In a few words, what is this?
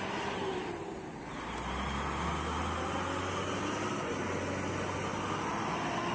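truck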